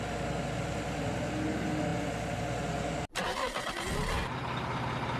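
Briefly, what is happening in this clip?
Engine running steadily at idle.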